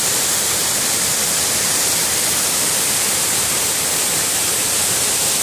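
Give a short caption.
Waterfall pouring onto rock, a steady rush of falling water.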